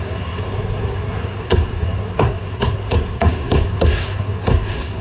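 Heavy cleaver chopping a cooked Zhanjiang chicken through bone on a thick round wooden chopping block: about eight sharp chops starting about one and a half seconds in, most coming quickly one after another.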